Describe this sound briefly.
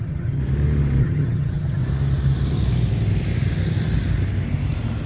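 Engines of classic cars and motorcycles driving slowly past at low revs, a low running hum whose pitch rises and falls.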